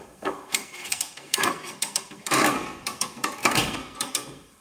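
Irregular metallic clicks and clanks, a few a second, from a clamp and portable pulling ram being worked to pull out a damaged pickup cab floor and rocker.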